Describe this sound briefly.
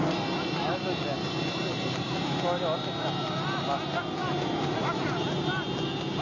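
Motorcycle and car engines running in a close convoy, with men shouting over them. A steady high-pitched horn sounds through long stretches.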